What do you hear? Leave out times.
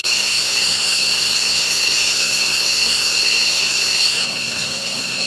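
F-15E Strike Eagle's twin F100 turbofan engines running on the ground: a steady high-pitched turbine whine over a hiss. It jumps in level abruptly a few times as the shots change.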